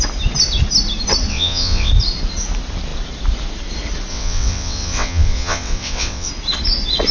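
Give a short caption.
Woodland songbirds singing.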